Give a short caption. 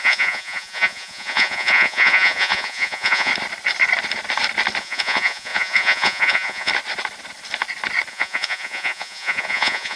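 Mountain bike rolling over a gravel forest track: a constant, irregular clatter of small clicks and rattles from the tyres on stones and the bike jolting.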